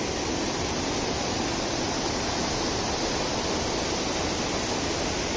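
A steady, even rushing noise that holds at one level throughout, with no distinct events in it.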